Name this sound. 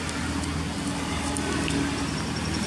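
engine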